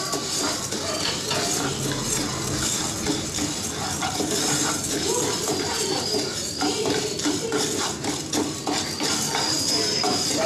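Split dal and raw rice being dry-roasted without oil in a nonstick pan, stirred and scraped continuously with a wooden spatula. The dry grains give a steady run of small clicks and scraping against the pan.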